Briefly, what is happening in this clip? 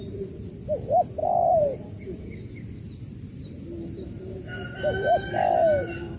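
Spotted dove cooing.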